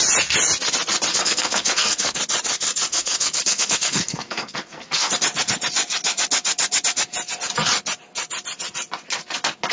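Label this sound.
spray paint can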